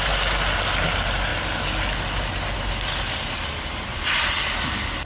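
Hot water poured from a kettle into a wok of simmering chicken curry, hissing and sizzling as it hits the hot pan; it grows brighter about two and a half seconds in and stops abruptly near the end.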